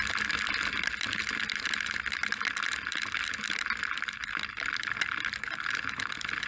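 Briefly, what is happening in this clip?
Heavy rain pelting a moving motorcycle while it is ridden: a loud, dense, steady hiss full of sharp drop taps.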